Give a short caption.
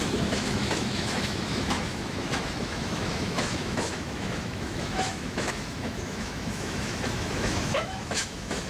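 Freight train cars, boxcars and covered hoppers, rolling past.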